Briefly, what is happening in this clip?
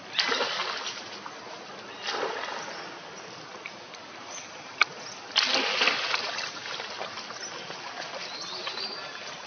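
Outdoor forest ambience: a steady background hiss with faint high chirps, broken by a few short, louder noisy bursts.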